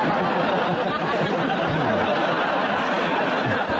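A large studio audience laughing steadily at the host's joke.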